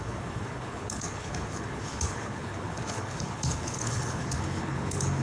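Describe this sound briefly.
Irregular, scattered clicks of a computer mouse and keyboard as shapes are drawn with the pen tool and shortcuts are keyed.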